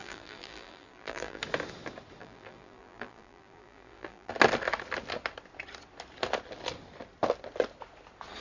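Tangled test leads with metal alligator clips being handled and lifted out of a plastic tub, giving irregular clicking and rattling. The loudest clatter comes about halfway through.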